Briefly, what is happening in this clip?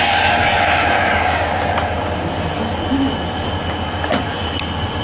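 Soundtrack of weapons-test footage played over loudspeakers in a room.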